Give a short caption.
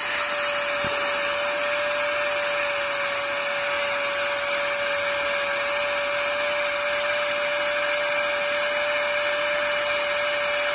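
Flextail Mark II battery-powered air pump running steadily with a high whine and a low hum, inflating a Sea to Summit Ether Light XT Extreme sleeping mat. The mat is still filling and has not reached pressure.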